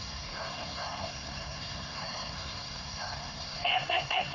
Frogs chirping, Cicada sounds, Birds singing, Small ecological pool
Zoom H2n MS+XY